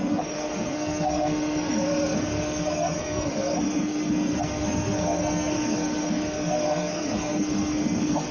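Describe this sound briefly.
AKG6012 CNC router spindle whining as it spins up to a steady high pitch, holding that pitch while the bit engraves the board.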